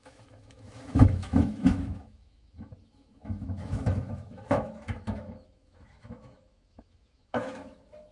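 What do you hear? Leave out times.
A heavy woven sack scraping out of a tipped metal wheelbarrow and landing on loose soil with several dull thuds.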